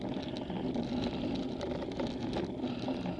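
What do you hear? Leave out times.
Road bike climbing slowly up a steep grade: steady tyre and drivetrain noise picked up through a handlebar-mounted camera.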